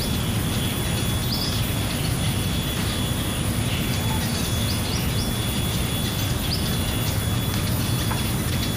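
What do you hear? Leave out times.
Outdoor ambience.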